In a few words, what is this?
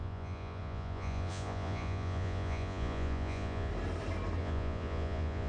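freight train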